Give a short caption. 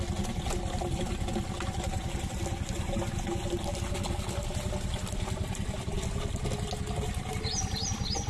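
Water pouring and trickling from a plastic jerrycan into a diesel-engine water pump, priming the pump before it is started.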